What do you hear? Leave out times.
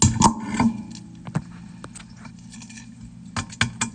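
Screwdriver backing out small screws from an actuator's circuit board and plastic housing: scattered clicks, scrapes and light metallic clinks of tool and parts.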